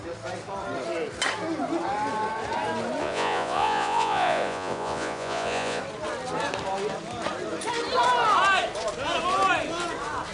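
Several people calling and shouting over one another, loudest near the end. A single sharp crack sounds about a second in.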